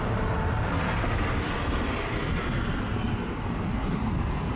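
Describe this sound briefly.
Steady city street noise with a low rumble of passing traffic.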